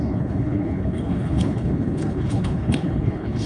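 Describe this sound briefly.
A small square of origami paper being folded in half and creased by hand against a table.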